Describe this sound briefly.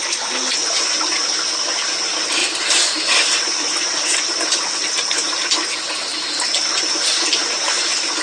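Water trickling and splashing, with many scattered small clicks and knocks over a steady high-pitched whine.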